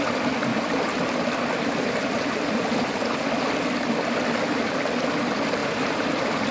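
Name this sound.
river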